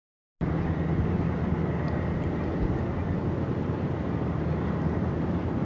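Steady low drone of a passing coastal container ship's diesel engine, heard across open water; it starts abruptly after a moment of silence, just under half a second in.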